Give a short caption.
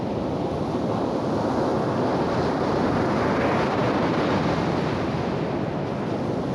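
Sea surf breaking on a sandy beach: waves crash and wash up the shore.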